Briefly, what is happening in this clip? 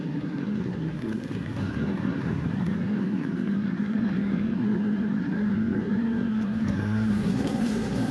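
Vehicle engine revving up and down in repeated swells.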